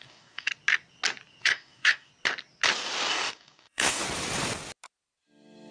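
A run of sharp clicks, about two or three a second, then two short hissing scrapes, the second lasting about a second.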